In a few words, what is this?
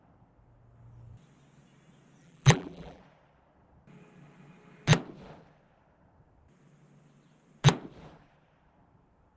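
rifle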